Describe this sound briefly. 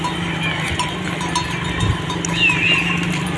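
A grazing flock of sheep and goats.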